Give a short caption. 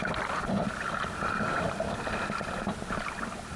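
Water splashing and dripping as a trammel fishing net with its floats is hauled over the side of a small boat, with irregular light clicks and knocks.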